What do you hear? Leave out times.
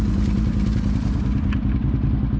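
ATV engine running steadily under way.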